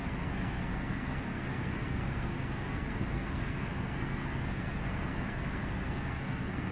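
Steady mechanical drone with an even hiss from a telescopic mast's lifting drive running during an extension test; it holds level with no change.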